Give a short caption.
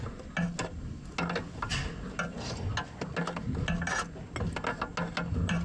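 Open-end wrench clinking and scraping against the metal fittings under a stainless steel livestock water cup as a nut is tightened: many short, sharp metallic clicks.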